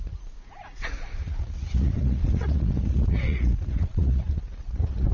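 Wind buffeting the microphone outdoors, an uneven low rumble that builds about half a second in and grows loudest near the end, with brief faint voices.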